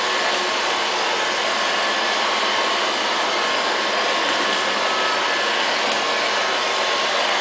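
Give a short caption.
LL-302 robot vacuum cleaner running on a tile floor: the steady whir of its suction motor and brushes.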